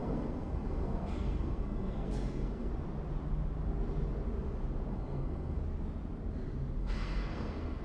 berlin, sonnenallee: agentur für arbeit berlin süd - the city, the country & me: employment agency
stairwell of employment agency
the city, the country & me: august 31, 2010
Berlin, Germany, August 2010